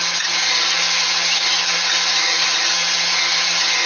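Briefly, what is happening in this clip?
Kubota tractor's diesel engine running steadily at working speed while its backhoe digs.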